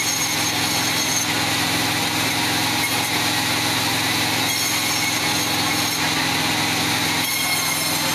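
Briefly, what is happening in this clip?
Sawmill saw running with a steady motor drone under a dense hiss, as short logs are pushed through it; the cutting noise shifts now and then as each piece goes through.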